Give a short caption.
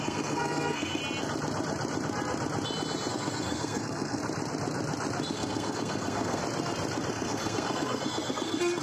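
Small stationary engine driving a sugarcane juice crusher, running steadily with a fast, even beat while cane is fed through the rollers. Vehicle horns honk briefly several times over it.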